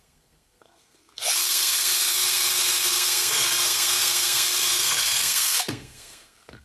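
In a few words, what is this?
drill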